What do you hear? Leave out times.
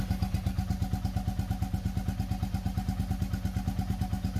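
2022 Royal Enfield Classic 350's 349 cc single-cylinder engine, fitted with an HK Indori aftermarket silencer on the stock bend pipe, starting on the electric starter and idling steadily.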